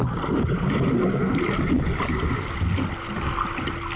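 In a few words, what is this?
water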